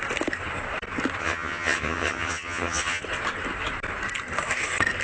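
Close-miked eating sounds: wet chewing and lip smacking on rice and curry eaten by hand, with fingers squishing rice on the plate, making a steady run of small wet clicks.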